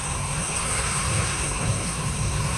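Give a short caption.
Hand-held electric drill turning a cutter in a valve seat of a Bedford truck diesel cylinder head.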